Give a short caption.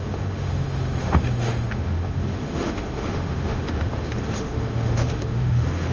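A crunchy snack bitten into, with crackling and crinkling of plastic shopping bags.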